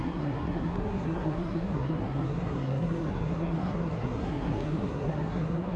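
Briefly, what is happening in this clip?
Steady drone of motor traffic inside a road tunnel: a box truck and motorbikes running close together, heard from a scooter following them, with a strong low hum that holds steady throughout.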